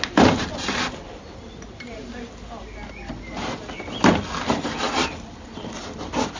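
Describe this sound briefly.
Metal clinks and clanks of valve-train parts, the rocker shaft assembly and pushrods, being lifted out of a Land Rover Series 2A engine's cylinder head. The knocks are scattered and irregular.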